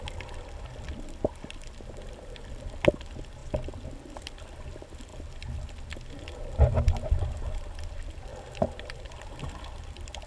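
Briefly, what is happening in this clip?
Muffled underwater sound heard through a submerged camera: a steady low water rumble with a faint hum and scattered small clicks and crackles. A few louder knocks come late on.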